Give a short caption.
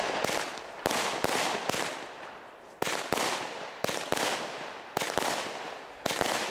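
Nordlicht 'Blutgrätsche' 16-shot 20 mm firework battery firing.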